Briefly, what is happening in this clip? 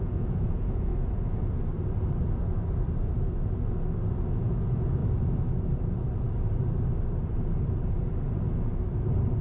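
Car driving along, heard from inside the cabin: a steady low rumble of engine and tyre noise.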